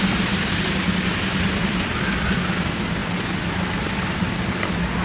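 A steady, even hiss of outdoor background noise with a faint low hum underneath, no distinct events.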